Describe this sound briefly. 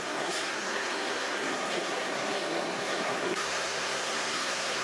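Steady din of crab-processing machinery: conveyors and equipment running.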